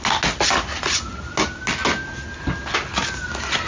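Greeting cards and papers being handled on a table: a few light taps and rustles as one card is set aside and the next is picked up, mostly in the first second and a half. A faint high tone hums under the rest.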